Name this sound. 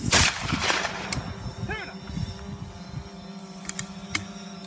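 gunshot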